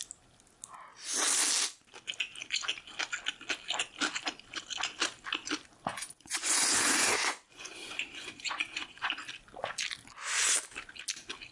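Close-miked slurping and chewing of buckwheat soba noodles in broth. There are three long slurps, about half a second in, around six and a half seconds in and shortly before the end, with soft wet chewing clicks in between.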